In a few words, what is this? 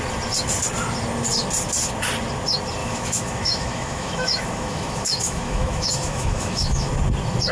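dog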